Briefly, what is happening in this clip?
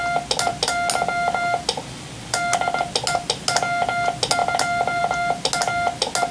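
Morse code sent with a BaMaKey TP-III miniature iambic paddle: a mid-pitched sidetone beeps out dots and dashes in groups with short pauses between them. The paddle levers click as they are worked.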